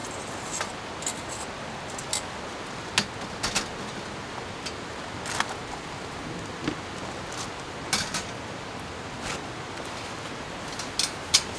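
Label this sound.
charcoal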